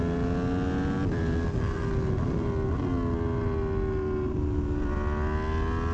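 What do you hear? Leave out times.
Aprilia Tuono V4 1100 Factory's V4 engine accelerating hard through the gears.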